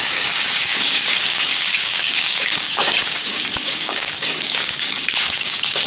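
Green chillies and curry leaves sizzling in hot oil with mustard seeds in an aluminium kadai, with a metal spatula scraping and clicking against the pan as they are stirred.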